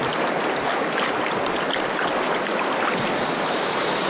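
Shallow creek water running steadily over a rocky bed, with small ticks of splashing scattered through the rush.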